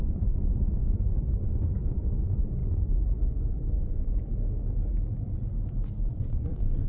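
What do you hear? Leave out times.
Steady low rumble of a car driving at motorway speed, heard from inside the cabin: engine and tyre road noise.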